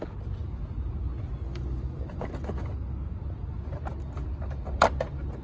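Plastic instrument pod of a Polaris Sportsman ATV being handled and snapped back onto the handlebar: a few light plastic clicks and one sharp click about four and a half seconds in, over a steady low rumble.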